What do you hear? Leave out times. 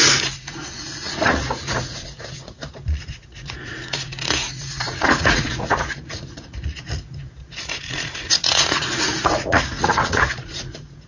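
Colouring-book pages being turned and smoothed flat by hand: soft paper swishes and rubbing, several times.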